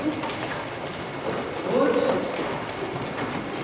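Hoofbeats of several horses moving together on the sand footing of an indoor riding arena, a dense, irregular patter.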